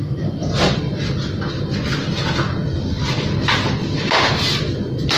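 A few sharp knocks and clacks from handling a new mountain bike, the loudest two about a second apart near the end, over a steady low hum.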